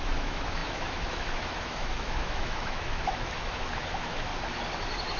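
Steady rushing of a river flowing.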